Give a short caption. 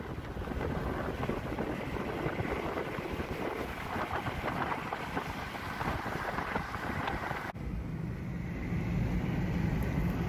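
Steady road, tyre and engine noise heard inside a moving car's cabin, with wind rushing past.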